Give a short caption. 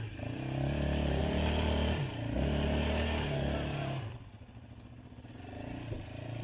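Yamaha sport quad's engine idling.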